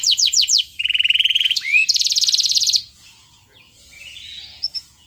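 Domestic canary singing: a run of rapid trills and quick falling sweeps that stops abruptly about three seconds in, followed by a fainter rising trill and two short high notes near the end.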